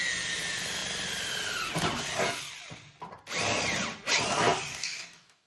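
Cordless drill boring through the sheet-steel radiator support panel of a car. The motor's whine falls steadily over about two and a half seconds as the bit bites, then a few shorter bursts on the trigger follow.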